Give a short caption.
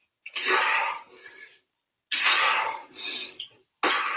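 A man's heavy breathing under exertion during kettlebell upright rows.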